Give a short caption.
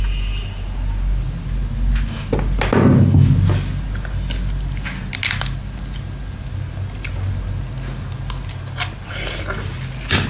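Eating a cooked crab: the shell and legs pulled apart and the crab meat and roe chewed, heard as scattered crunches and clicks over a low steady hum.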